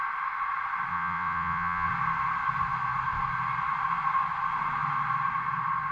Klaipėda, Lithuania, pasangers's bridge
metallic passanger's bridge over the street. recorded with contact microphones